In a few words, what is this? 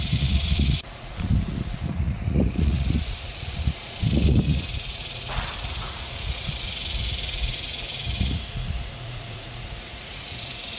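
insects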